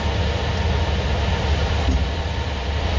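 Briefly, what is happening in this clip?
Steady low rumble with a light hiss from a laboratory fume hood's ventilation.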